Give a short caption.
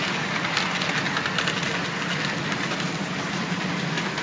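HO-scale model freight train rolling along the layout track.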